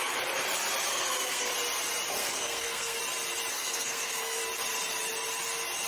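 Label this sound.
drywall sander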